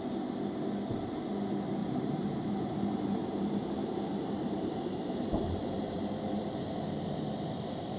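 A steady, dense droning noise with a low hum and a hiss above it, and a single soft knock about five and a half seconds in.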